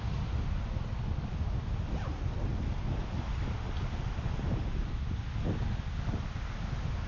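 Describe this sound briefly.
Wind buffeting the microphone: a steady, heavy low rumble with no clear pattern.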